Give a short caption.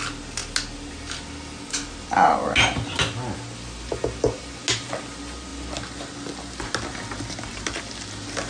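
Metal potato masher stirring and mashing thick mashed potatoes in a stainless steel pot.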